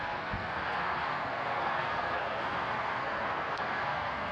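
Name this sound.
traffic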